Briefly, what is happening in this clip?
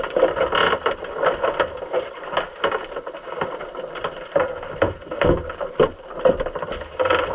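Irregular clicks and knocks over a steady hum, picked up by a GoPro underwater inside a wire-mesh crawfish trap.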